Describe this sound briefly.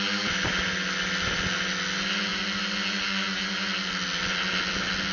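Multirotor drone's electric motors and propellers whining, heard from its onboard camera, the pitch rising and falling as the throttle changes in flight.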